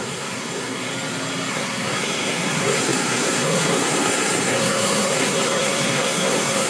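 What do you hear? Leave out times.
Cincinnati Milacron Avenger 250MT CNC lathe's spindle and 10-inch hydraulic chuck spinning unloaded at 1,000 RPM.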